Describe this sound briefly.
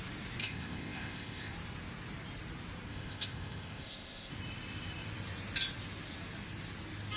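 Street traffic running steadily.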